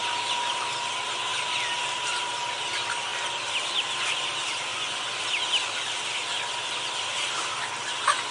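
A crowded flock of white chickens calling, many short clucks and peeps overlapping without a break, over a steady high hum.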